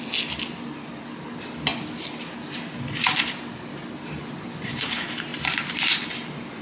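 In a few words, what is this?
foil cups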